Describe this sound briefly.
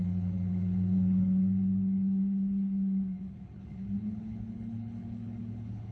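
A Boeing 777-300ER's GE90 turbofan spooling up during engine start, heard from inside the cabin.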